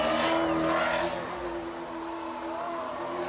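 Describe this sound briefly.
Rally buggy spinning donuts: its engine revs up and is held at high revs.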